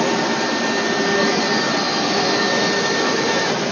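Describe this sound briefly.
CNC wood router running as it machines a wooden door panel.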